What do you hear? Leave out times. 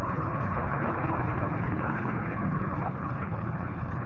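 Motor scooter riding at low speed in traffic, heard from the rider's seat: a steady engine hum mixed with road and wind noise, with other motorcycles and cars around.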